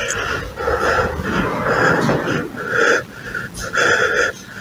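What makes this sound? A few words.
breathing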